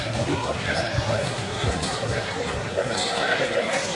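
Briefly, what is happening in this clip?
Indoor volleyball being played: the ball is struck again and again by players' forearms and hands, with brief squeaks of sneakers on the hardwood court. Players' voices carry and echo in the large hall throughout.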